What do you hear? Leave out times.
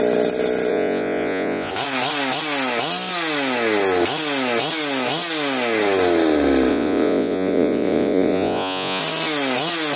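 Ported Holzfforma G372XP two-stroke chainsaw being revved in quick throttle blips.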